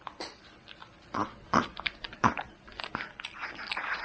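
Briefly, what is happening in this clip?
Smooth-coated chihuahua chewing a duck knee joint, crunching it into fragments with irregular sharp cracks.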